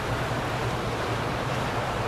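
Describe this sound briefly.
Motor yacht passing close by: a steady low engine drone with the rush of its bow wake and hull wash.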